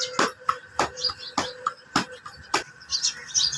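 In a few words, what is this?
dough patting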